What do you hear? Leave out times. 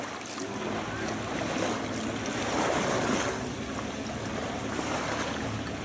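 Wind buffeting the microphone over waves washing on the shore.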